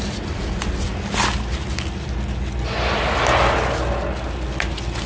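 Rustling of leafy garden plants as they are handled and picked by hand, loudest a little after the middle, with a single sharp click about four and a half seconds in.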